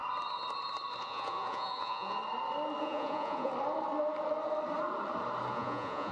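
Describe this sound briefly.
A crowd in a sports hall cheering and shouting, with many voices overlapping and held calls, and scattered sharp clacks.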